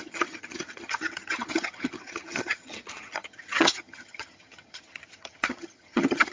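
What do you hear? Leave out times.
Cardboard 3D puzzle pieces being handled and pressed together on a table: scattered taps and clicks with stretches of rubbing and scraping as tabs slide into slots.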